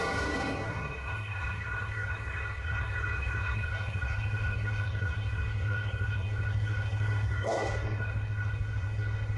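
A grade-crossing warning bell ringing steadily as a freight locomotive's horn finishes a long blast in the first second, then gives one short blast a little before eight seconds in. A low rumble from the approaching train builds toward the end.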